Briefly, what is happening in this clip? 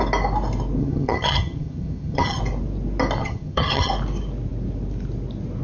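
Metal spoon and fork clinking and scraping on a ceramic plate as fried rice is scooped up, in scattered irregular clicks, with soft chewing in between.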